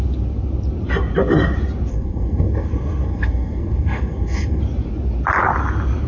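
Short mat bowls colliding: a delivered bowl strikes a resting bowl in the head with one sharp clack, ringing briefly, followed by a second, lighter click as the bowls scatter. Low steady hum of the hall underneath.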